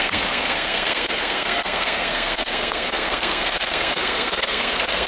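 Hail and rain falling on a tiled patio: a steady hiss of rain with scattered, irregular sharp clicks of hailstones striking, the loudest just after the start.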